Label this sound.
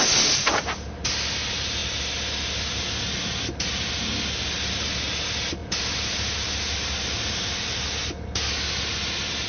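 paint spray gun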